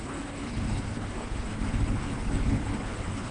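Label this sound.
truck engine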